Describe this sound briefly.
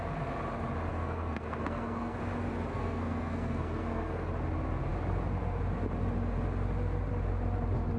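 GAZ-66 off-road truck's engine working under load, crawling through mud and undergrowth.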